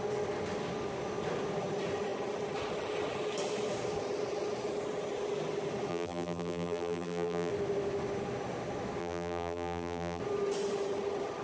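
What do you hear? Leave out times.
Snack-extrusion and frying line machinery running steadily: electric motors and gear drives of the extruder and conveyors make a constant drone with a strong steady hum.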